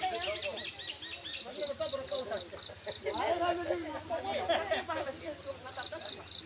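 Outdoor insects: one chirps in a steady rhythm of about four pulses a second over a constant high insect drone. There are a few quick falling bird calls near the start, and indistinct voices of people nearby, loudest around three and a half to five and a half seconds in.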